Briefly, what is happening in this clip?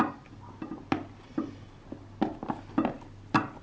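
Silicone spatula scraping and knocking against a plastic container as cooked cauliflower florets drop into a bowl.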